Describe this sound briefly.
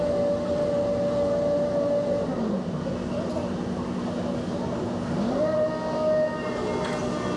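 An engine running steadily with a humming tone that steps up and down in pitch a few times, with voices in the background.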